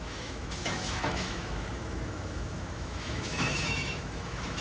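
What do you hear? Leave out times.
CNC laser cutting machine cutting a pattern into a steel sheet.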